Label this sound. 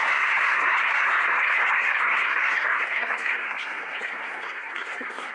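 audience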